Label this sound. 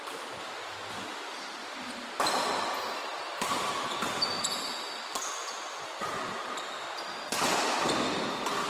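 badminton racket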